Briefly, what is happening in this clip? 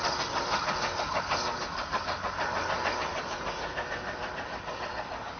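Steam locomotive pulling a train away, its exhaust beats in a quick, even rhythm that fade steadily as it recedes.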